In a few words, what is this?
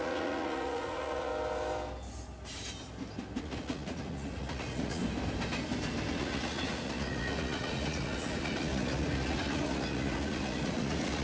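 freight train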